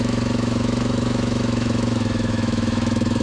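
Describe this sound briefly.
ATV engine running loud and steady at an even speed, its pitch barely changing.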